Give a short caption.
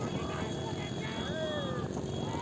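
Motorcycle engine and road and wind rumble, steady, from a bike riding alongside a cart race.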